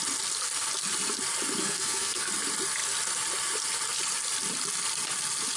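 Tap water running steadily into a bathroom sink and splashing over an electric rotary shaver's head as it is rinsed. A single sharp click comes near the end as the shaving unit is snapped back onto the handle.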